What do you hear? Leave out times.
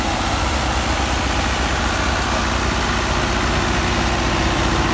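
Fiat 640 tractor's four-cylinder diesel engine running steadily under load, powering a wheat thresher through its PTO shaft, mixed with the whir of the thresher's spinning drum and pulleys.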